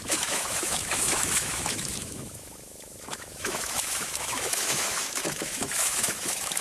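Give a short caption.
A cobia splashing and thrashing at the side of a small wooden fishing boat as it is gaffed and hauled aboard, with irregular splashes and knocks. Wind on the microphone and water against the hull throughout.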